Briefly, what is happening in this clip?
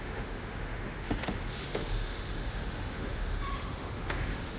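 Ride noise from a bicycle: a steady low rumble of wind and road on the microphone.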